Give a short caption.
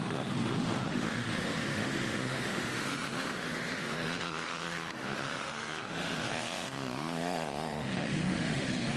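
Several pit bike engines racing together, revving high, their overlapping notes rising and falling as the bikes accelerate, shift and pass.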